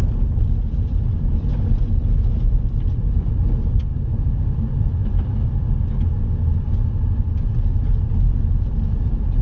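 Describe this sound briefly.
Car driving on a dirt road, heard inside the cabin: a steady low rumble of tyres and engine, with a few faint short ticks.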